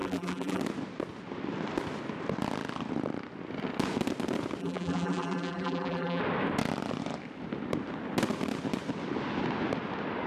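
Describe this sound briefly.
A Dominator 90-shot W-shape fireworks cake firing.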